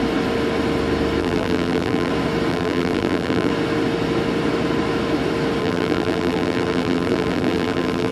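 CB radio speaker giving out steady static hiss, with a steady mid-pitched tone running through it.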